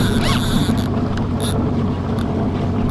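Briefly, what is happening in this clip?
Small outboard motor running on a fishing boat, under steady wind and water noise on the open sea.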